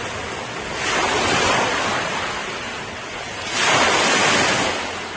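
Sea waves washing in, a hiss that swells and fades twice.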